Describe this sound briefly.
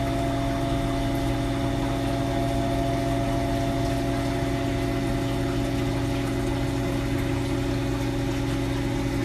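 Aquarium pump running with a steady hum over a constant wash of moving water.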